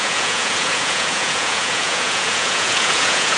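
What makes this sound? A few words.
stream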